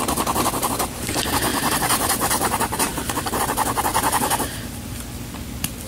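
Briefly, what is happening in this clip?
Mechanical pencil lead scratching rapidly back and forth on lined notebook paper, shading in an area with fast, even strokes.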